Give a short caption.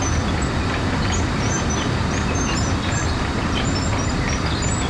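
Steady rushing water of a river rapids ride.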